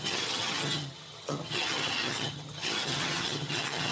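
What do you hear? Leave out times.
A homemade 3D printer's carriages running a speed test, shuttling back and forth along steel rods with a rushing, rubbing mechanical noise.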